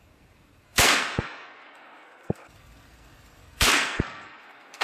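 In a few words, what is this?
rifle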